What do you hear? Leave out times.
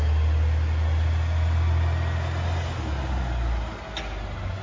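Engine of an approaching garbage truck running.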